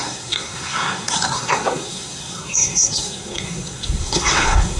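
Metal spoon clicking and scraping against a perforated ladle as batter is pushed through it into a wok of hot oil, with the boondi frying in the oil. Two short high chirps come about three seconds in, and a low rumble rises near the end.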